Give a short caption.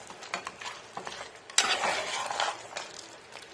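Metal spatula stirring and scraping thick mutton curry against a metal pot, in a few slow strokes.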